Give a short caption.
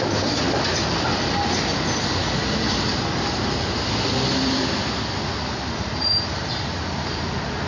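TTC CLRV streetcar rolling through the intersection, its steel wheels rumbling and clattering on the rails.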